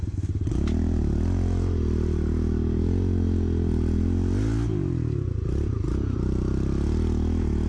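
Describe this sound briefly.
Kawasaki KLX110 pit bike's small single-cylinder four-stroke engine under riding load, revving up and easing off again and again as the throttle is worked, with occasional clattering knocks.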